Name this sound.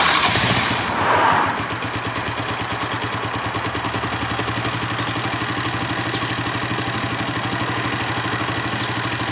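motorcycle engine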